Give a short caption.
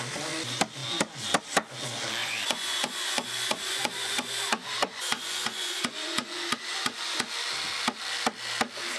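Hammer driving small nails into the glued edges of a plywood speaker box.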